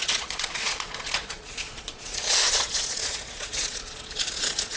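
Clear plastic packaging bag crinkling and rustling as it is handled and unwrapped, a continuous run of small crackles that swells about two and a half seconds in.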